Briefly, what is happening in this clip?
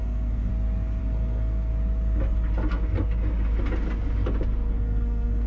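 Liebherr 914 Compact wheeled excavator working, heard from inside the cab.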